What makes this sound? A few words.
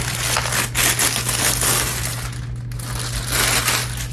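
plastic bag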